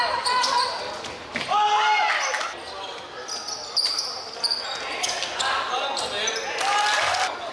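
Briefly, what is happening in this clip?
Basketball game in a sports hall: the ball bouncing on the hardwood court amid players running, with loud shouts from players and onlookers that come and go, echoing in the large hall.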